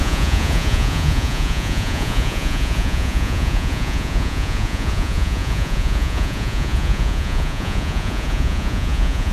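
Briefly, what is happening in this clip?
Steady rain hiss with a low rumble underneath.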